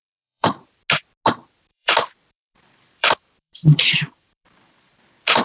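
Computer mouse button clicking: about six sharp single clicks at uneven intervals, with a short, duller knock about three and a half seconds in.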